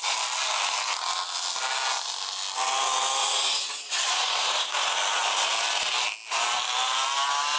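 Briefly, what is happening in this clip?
Small two-stroke pocketbike engines revving hard, a high buzzing whose pitch rises and falls as the riders open and close the throttle through the cones.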